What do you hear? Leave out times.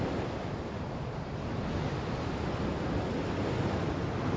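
Heavy surf driven by gale-force wind.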